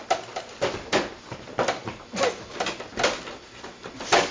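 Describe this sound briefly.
A man struggling at a photocopier, with his shirt caught in it.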